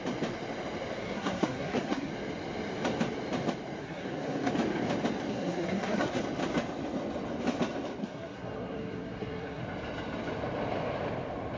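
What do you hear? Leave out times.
NJ Transit North Jersey Coast Line commuter train sounding its horn for a grade crossing.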